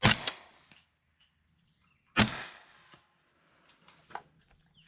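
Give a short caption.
AR-15 rifle in .300 Blackout, fitted with a suppressor, firing about a dozen single shots.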